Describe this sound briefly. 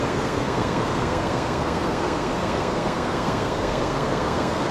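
Fast river water rushing steadily over rocks, a constant even roar of current.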